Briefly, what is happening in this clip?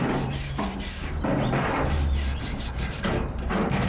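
Wire brush scrubbing a rusty cast iron barbecue burner in a bath of molasses-and-water rust remover: irregular rasping strokes, with a few sharper knocks, as the rust loosened by the soak is brushed off.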